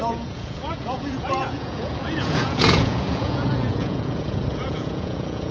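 Indistinct background voices over a steady low rumble, with one short, loud burst of noise about two and a half seconds in.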